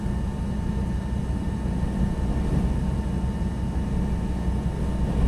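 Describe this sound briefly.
Blizzard wind rushing against a vehicle, heard from inside the cabin as a steady low rumble with a faint steady whine from the vehicle.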